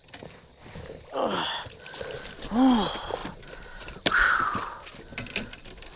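A man's short wordless exclamations while netting a hooked bass: a falling groan about a second in, then a louder rising-and-falling cry about two and a half seconds in. Scattered knocks from the net and gear against the boat run through it.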